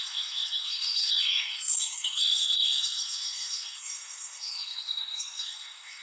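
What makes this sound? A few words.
finch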